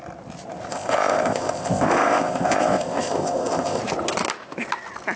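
Penny board's small plastic deck and wheels rolling over rough asphalt, then several sharp clacks as the board strikes the pavement in a kickflip attempt.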